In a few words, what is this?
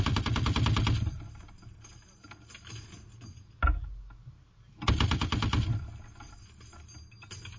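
machine gun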